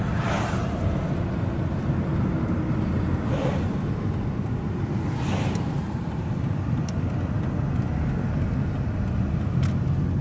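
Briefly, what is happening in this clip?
Steady engine and road noise of a car driving along a road, heard from inside the cabin.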